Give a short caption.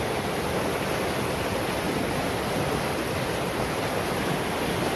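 A shallow, fast-flowing rocky stream rushing and splashing over boulders, a steady even rush of water.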